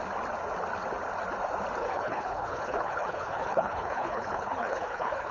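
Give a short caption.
Shallow creek riffle running steadily over stones, an even rushing babble of flowing water.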